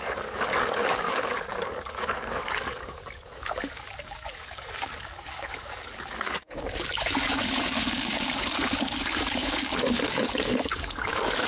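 Hands splashing and sloshing in shallow stream water while rinsing a red mesh bag and a basin. The splashing turns louder and busier about halfway through, with a few sharper splashes.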